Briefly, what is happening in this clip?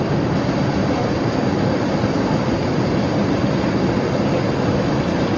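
Steady cabin noise inside a Boeing 787-9 airliner on approach: the even rush of air and hum of the jet engines, with a faint steady high whine. The noise does not change.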